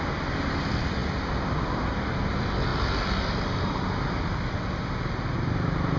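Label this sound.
road traffic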